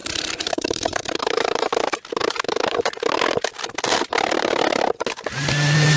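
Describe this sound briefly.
Hammer repeatedly striking a chisel, chipping chunks of foamed casting resin out of a concrete bed, many quick, irregular knocks with scraping and crumbling of the pieces.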